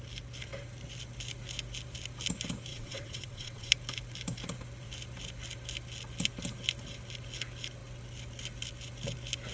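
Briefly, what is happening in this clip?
Monarch caterpillar chewing a milkweed leaf: a faint, rapid crackle of tiny clicks, over a low steady hum.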